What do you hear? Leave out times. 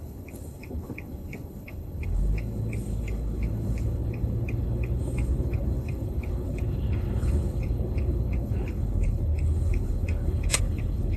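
A car's turn-signal indicator ticks steadily inside the cabin over a low engine and road rumble.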